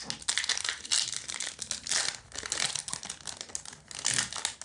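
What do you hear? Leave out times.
Foil booster-pack wrapper crinkling as it is torn open and the cards are pulled out.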